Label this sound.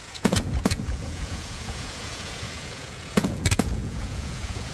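fireworks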